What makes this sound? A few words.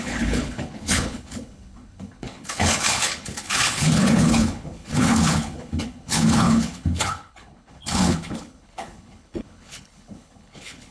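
snowmobile repair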